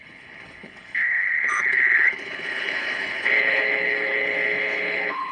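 NOAA Weather Radio emergency alert signal over a radio: two harsh, buzzy SAME data bursts of about a second and two seconds. Near the end a steady single-pitch 1050 Hz attention tone begins, announcing the tornado watch message that follows.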